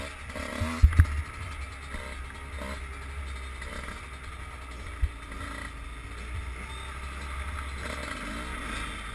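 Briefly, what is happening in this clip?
Enduro dirt bike's engine revving up and down over rough ground, recorded from the rider's helmet. Knocks and clatter come from the bike jolting over bumps and stones, with a few sharper thumps among them.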